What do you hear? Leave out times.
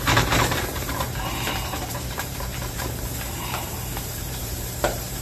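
Food sizzling in a non-stick skillet on an electric stove, under a steady low hum, with scattered clicks and knocks of tongs against the pan.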